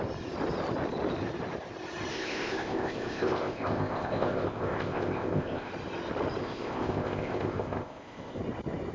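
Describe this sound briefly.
A locomotive-hauled freight train of engineering wagons approaching and passing through at speed.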